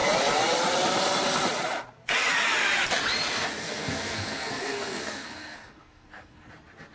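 Electric motor of a homemade ball-throwing machine whirring loudly and rising in pitch as it spins up, dropping out for a moment just under two seconds in, then running again and dying away about five and a half seconds in.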